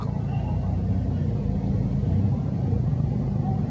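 Steady low rumble, even in level throughout.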